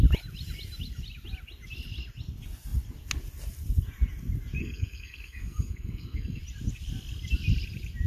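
Small birds chirping and singing in the background, in quick series of short chirps and warbles, over a low, gusting rumble of wind on the microphone.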